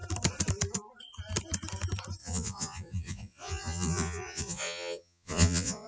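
Computer keyboard being typed on in quick bursts of keystrokes, with short pauses between runs, a brief silence about five seconds in, then a last loud flurry of keys.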